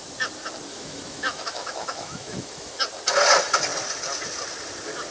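Birds calling in the bush: a scatter of short, high calls, then a louder, harsh call lasting about half a second near the middle.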